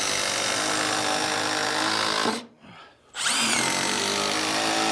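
Milwaukee M12 Surge hydraulic impact driver running screws into a 2x4. It runs, cuts off about two and a half seconds in, then starts again about a second later with a rising whine as it spins up.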